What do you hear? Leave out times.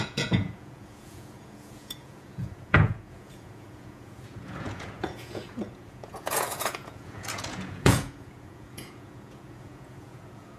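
Dishes being handled: plates clattering and clinking, with two sharp knocks.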